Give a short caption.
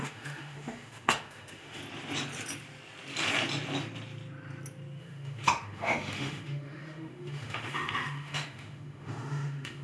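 Plastic baby walker moving on a hard floor: scattered clicks and small rattles from its wheels and frame.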